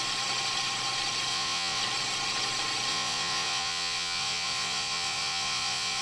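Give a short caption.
An electric motor spins a sharpening wheel on a long arbor and runs steadily, while a steel blade is held against the turning wheel to put an edge on it.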